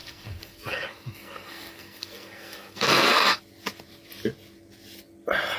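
A person blowing his nose hard into a tissue, one loud blow lasting about half a second around two and a half seconds in, followed near the end by a shorter, sharp breath through the nose. A runny nose is a common effect of eating Carolina Reaper chillies.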